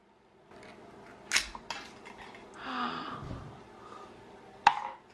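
Small plastic Hatchimals CollEGGtibles egg being pried open by hand: sharp plastic clicks and snaps with handling rustle, two clicks standing out, one about a second in and a louder one near the end.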